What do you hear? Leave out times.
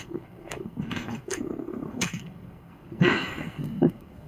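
Long-haired calico cat being stroked on a lap.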